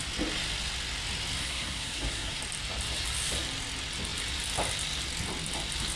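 Steady ambient background noise with a few faint clicks, as of a small plastic object being handled.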